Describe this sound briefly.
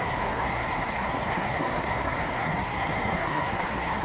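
Steady background hiss with a faint constant hum: room tone with no distinct sound event.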